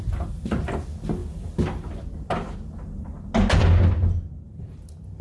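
A run of knocks and clatters from objects being handled, with one loud, heavy thud about three seconds in, then only a few faint clicks.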